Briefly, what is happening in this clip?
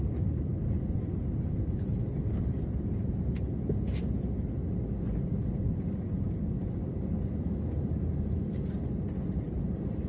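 Airliner cabin noise during the night landing: a steady low rumble of engines and airflow.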